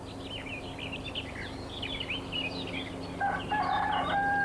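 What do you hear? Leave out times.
Farmyard sounds.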